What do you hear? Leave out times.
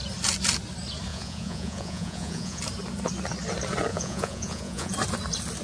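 Camera shutter firing in rapid bursts.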